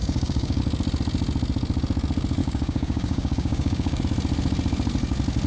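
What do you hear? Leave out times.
Six-wheel amphibious ATV's engine running steadily as the vehicle swims across a pond, its spinning tyres throwing up water.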